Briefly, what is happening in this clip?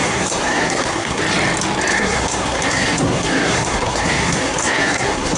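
Steady wind and road noise from a bicycle-mounted camera on a climb.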